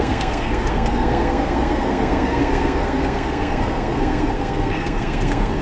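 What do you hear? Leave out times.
Steady engine drone and road noise of a vehicle driving, heard from inside the cab.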